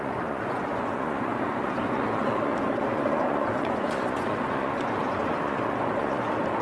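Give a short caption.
Steady water noise of the Tennessee River.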